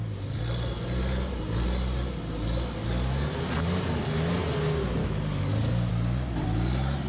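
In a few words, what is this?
car engine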